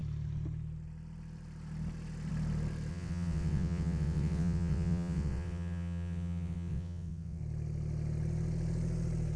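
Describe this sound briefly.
Small farm tractor engine running steadily as the tractor drives over a tilled field, its note dipping and changing pitch a few times.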